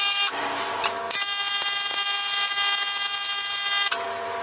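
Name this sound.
TIG welder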